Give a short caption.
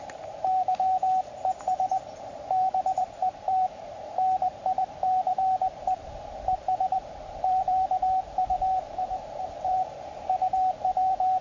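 Morse code (CW) received on a Yaesu FT-817 amateur radio transceiver: a single mid-pitched beep keyed on and off in dots and dashes over a narrow band of receiver hiss. The other station is signing off the contact ('R SNDS GUD CHRIS ... GL CHRIS ES CUL 73').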